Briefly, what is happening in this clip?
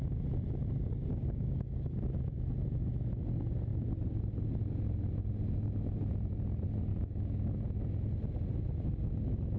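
Indian motorcycle's V-twin engine running steadily at cruising speed, heard from the rider's position with wind noise on the microphone.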